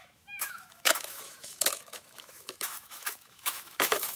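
Footsteps crunching on loose gravel, a sharp crunch about every half second to a second.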